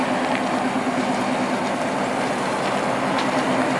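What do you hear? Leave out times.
A TGM4 diesel-hydraulic shunting locomotive running past at low speed.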